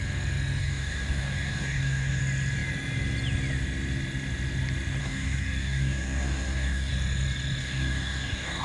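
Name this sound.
RC excavator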